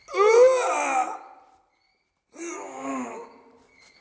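A person's voice giving two drawn-out, wavering wailing cries with no words, each about a second long; the second, starting about two and a half seconds in, is quieter.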